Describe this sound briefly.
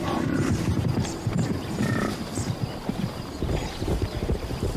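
Hooves of a running bison herd thudding on the ground in a fast, irregular drumming.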